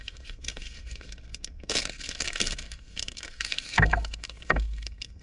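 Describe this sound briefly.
Ceramic bowls and chopsticks clinking during a meal, over a steady low hum.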